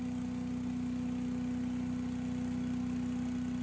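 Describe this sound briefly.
An 8-horsepower Little Wonder leaf blower mounted on a compact tractor's three-point hitch running steadily at speed, together with the tractor's engine, with a strong steady hum.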